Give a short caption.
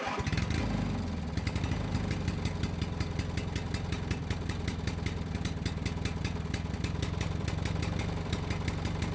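An engine running with a regular beat that gradually quickens.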